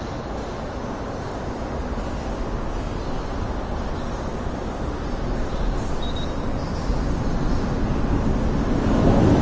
Dinant, Belgium - Charlemagne bridge
Inside the Charlemagne bridge, this is the discreet sound of the two alarm systems placed on the door. Its impossible to enter in a bridge without deactivate an alarm. Its understandable.